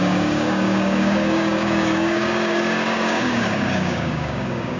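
Land Rover Discovery 1's 3.9-litre engine revving hard under load as it climbs a muddy slope. The revs fall away about three and a half seconds in.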